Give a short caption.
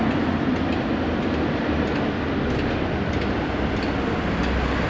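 Road traffic moving slowly over a level crossing.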